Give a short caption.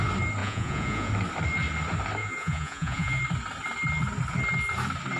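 Dump truck reversing.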